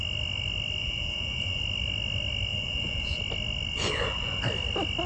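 Steady night chorus of insects, a constant high trill, over a low background rumble.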